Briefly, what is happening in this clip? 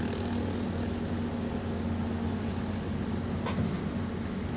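CAT 320D hydraulic excavator's diesel engine running steadily under load while it digs rocky ground.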